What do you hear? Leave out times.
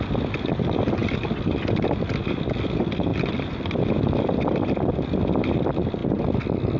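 Wind buffeting the microphone of a bike-mounted camera while cycling at about 25 km/h, with frequent knocks and rattles from the path surface.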